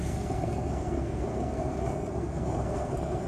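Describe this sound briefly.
Steady road noise of a moving car heard from inside the cabin: tyre and wind rumble, heaviest in the low range, with no breaks.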